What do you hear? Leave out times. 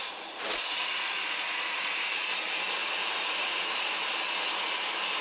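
Hoover Dynamic washing machine on its first intermediate spin with a heavily sudsed load in a sudslock: the drum motor runs with a steady high whine over a rumble.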